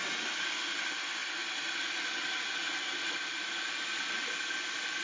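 Electric food processor starting up and running steadily at high speed, beating eggs for Swiss roll batter. Its motor whine rises briefly as it spins up at the start, then holds even.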